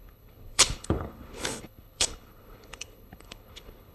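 Duct tape being pulled off its roll and torn by hand: a sharp rip about a second in, a longer pull of tape off the roll, and another short rip a little after two seconds.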